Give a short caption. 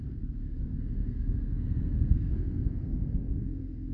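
Honda X4's 1284 cc inline-four engine running under way at low street speed, a steady low rumble.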